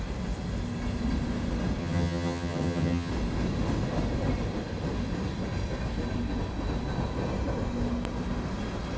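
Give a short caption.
Manifest freight train's cars (covered hoppers, tank cars and boxcars) rolling steadily past on the rails.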